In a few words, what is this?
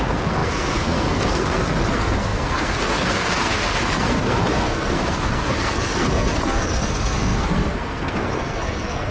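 sea waves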